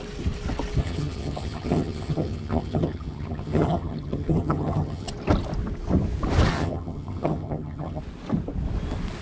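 Electric trolling motor running with a steady hum, under gusting wind buffeting the microphone.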